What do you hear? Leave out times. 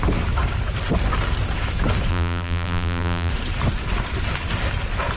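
Mountain bike rolling over bumpy grass and dirt.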